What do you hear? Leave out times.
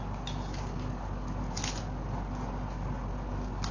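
Stiff plastic craft wire being pulled and knotted by hand: scattered faint clicks and rustles as the strands rub and snap against each other, over a steady low hum.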